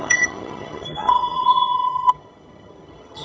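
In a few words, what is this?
interval timer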